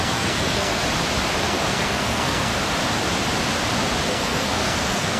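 Several waterfalls spilling down a rock face into a pool, a steady, unbroken rush of falling water.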